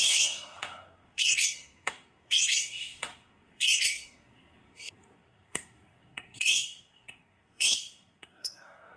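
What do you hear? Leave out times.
Lovebird chattering.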